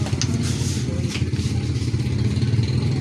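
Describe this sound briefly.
A steady low engine hum runs throughout, with a few faint clicks and knocks over it.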